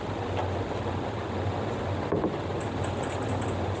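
Steady background hiss with handling sounds from a makeup pouch and its contents: a small knock at the start, a louder short knock about two seconds in, then a few faint light clicks.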